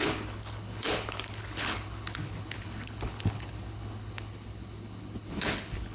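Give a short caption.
Hands kneading and squeezing glossy slime mixed with foam beads (floam): irregular clusters of sticky clicks and pops as the slime is pressed and pulled.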